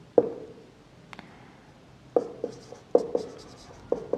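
Marker pen writing on a whiteboard: short separate strokes, one early, then after a pause of nearly two seconds a run of several more in quick succession.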